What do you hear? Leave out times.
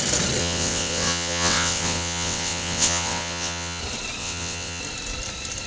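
Motor of a small child's quad ATV running steadily as it drives away, its sound slowly fading.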